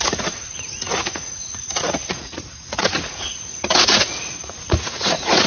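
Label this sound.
hoe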